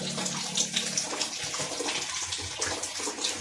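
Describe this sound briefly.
Steady rushing of running water.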